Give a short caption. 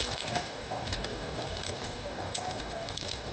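Cleaver paring the thick rind off a round green fruit.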